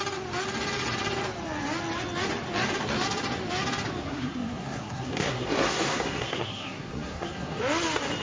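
Several motorcycle engines running in a slow procession, their pitch rising and falling as riders work the throttle, with loud revs about one and a half, five and a half and seven and a half seconds in.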